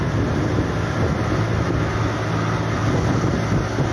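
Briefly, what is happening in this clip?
Tractor's diesel engine running steadily while driving, a constant low drone heard from inside the cab, with road and wind noise.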